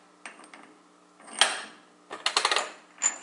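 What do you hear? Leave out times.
Steel beam-trolley parts (wheeled side plates, center link and spacer washers) knocking and clinking against a metal table top.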